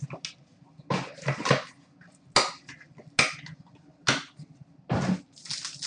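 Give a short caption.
Hands tearing open and unwrapping a sealed hockey card box.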